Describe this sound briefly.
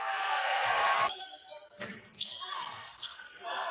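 Live basketball game sound in a gym.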